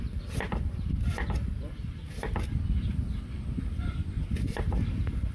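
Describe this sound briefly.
Knife slicing shallots and other aromatics on a wooden chopping block.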